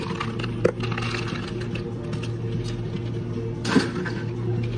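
Ice cubes tipped from a scoop into a tall plastic cup of iced mocha, rattling and clinking for the first couple of seconds, with one louder clatter about four seconds in. A steady machine hum runs underneath.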